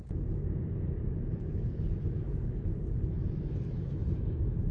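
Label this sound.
vehicle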